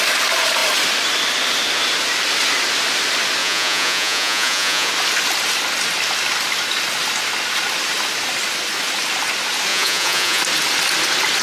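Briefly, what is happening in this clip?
Water trickling and splashing from a bamboo spout into a small stone-lined pool. It runs steadily.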